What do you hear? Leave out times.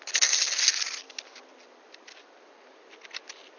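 Snow being shovelled and walked on close by.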